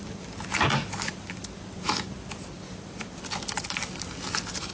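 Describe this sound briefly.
A thick white slime being stretched and pulled apart by hand, giving bursts of soft crackling and tearing with short quiet gaps between them.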